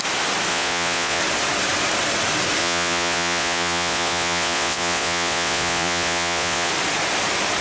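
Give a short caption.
Heavy rain pouring down, a steady dense hiss.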